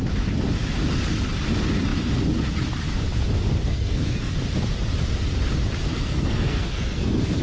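Wind buffeting a camera microphone while skiing downhill: a steady low rumble with a rushing hiss over it.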